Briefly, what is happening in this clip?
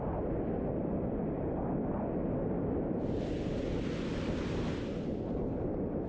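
Whitewater rapids rushing loudly and steadily around a kayak, heard dull through a GoPro's microphone.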